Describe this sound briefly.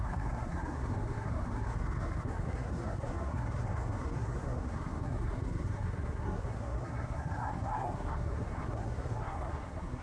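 Scooter and motorbike engines running in slow, packed street traffic, a steady low rumble, with people's voices talking over it.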